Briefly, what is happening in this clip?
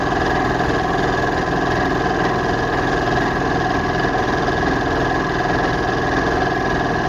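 Meiji electric piston air compressor running steadily and pumping up its tank.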